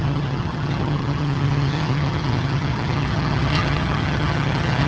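Toyota LandCruiser 4WD's engine running steadily at low revs as it crawls down a steep sand dune track, a low hum that grows slowly louder.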